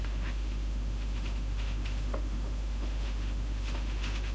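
Steady low hum, with faint scattered light clicks and rustles from handling wires and a small plug while soldering.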